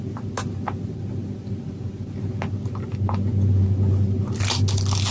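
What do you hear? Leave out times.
Packaging being handled and opened by hand: plastic and paper crinkling and tearing in two longer bursts, with many scattered clicks and taps of plastic between them.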